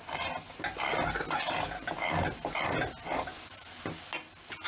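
Steel spoon scraping the browned crust of mashed potato stuck to the bottom of a stainless steel pot, in a run of rasping strokes, with a few sharp metal-on-metal clicks near the end.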